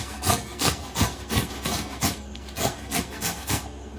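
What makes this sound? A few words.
grater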